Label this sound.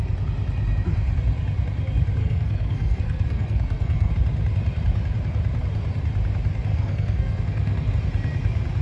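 freight train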